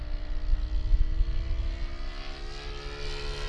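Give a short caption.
Giant-scale Top Flite P-51 Mustang RC model, powered by a GAUI F50 turning a Mejzlik 21x10 propeller, flying past.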